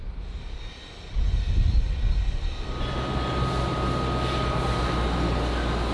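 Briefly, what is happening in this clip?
Cast-iron foundry machinery at work: metal clanks and knocks from the moulding line and steel mould flasks on roller conveyors, over a steady high whine. After a short drop, a loader's engine runs steadily as it handles scrap iron.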